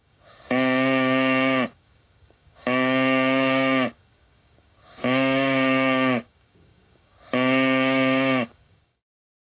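Whistle-type artificial larynx blown by mouth on its own, without any vocal tract attached: four steady, rich buzzing tones about a second long each, all at the same low pitch. This is the bare sound source, with no vowel shaping.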